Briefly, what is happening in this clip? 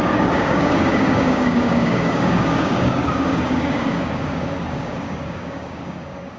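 Articulated SL95 tram running past on street track: wheels rumbling on the rails with a steady high tone and a lower tone that falls in pitch. The sound swells as it comes close.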